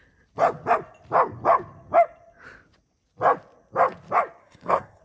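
Small dog barking repeatedly at a cow to chase it off: a run of about five sharp barks, a short pause, then about four more.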